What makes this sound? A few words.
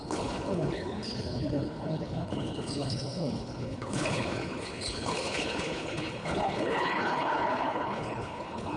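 badminton racket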